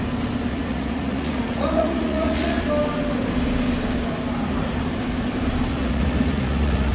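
Volvo garbage truck with a Mazzocchia rear-loader body, its engine and hydraulic packer running with a steady hum and low rumble. Brief metallic squeals come in between about one and a half and two and a half seconds in.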